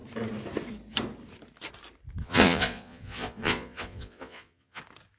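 Scattered clunks, knocks and short rustles of hands working around the tractor, with no engine running. The loudest knock comes about two and a half seconds in.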